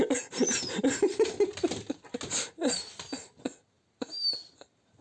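Dachshund whining and yipping in quick short bursts, dying away about three and a half seconds in.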